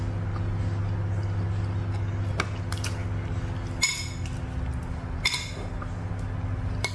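Metal spoon clinking against a ceramic dish four times, about a second and a half apart, while scooping and pouring gravy, the middle two clinks ringing loudest. A steady low hum runs underneath.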